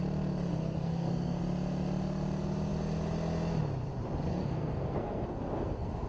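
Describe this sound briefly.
Motorcycle engine running under way, its pitch climbing as it accelerates and dropping back several times as it shifts gears, over a steady rush of wind and road noise.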